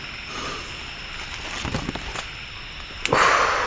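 Night forest sounds: a steady high insect drone with faint rustling and small clicks. About three seconds in comes a sharp click, then a louder, hissing rustle lasting under a second.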